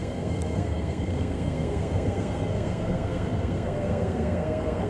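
Cabin noise of a JR E233-5000 series electric commuter train running: a steady low rumble of wheels and running gear, with a faint steady whine.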